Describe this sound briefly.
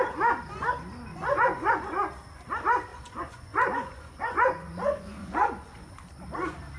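Farm animals calling: a fast run of short, repeated calls.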